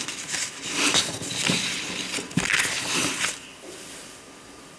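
Sheets of paper rustling as they are handled and turned over on a table, with one sharp knock, the loudest sound, a little over two and a half seconds in.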